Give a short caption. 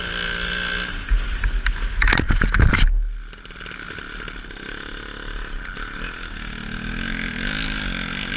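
Motocross bike engine running and changing revs as it tows a skier on a rope, heard under a steady hiss of skis on snow and wind on the microphone.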